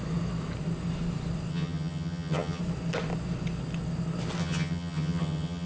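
A steady low hum with a few light clicks and taps from fingers handling the laptop's display cable connector and its tape, two close together in the middle and two more near the end.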